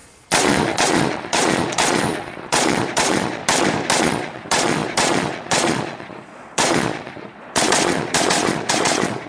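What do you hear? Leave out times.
Rapid semi-automatic rifle fire.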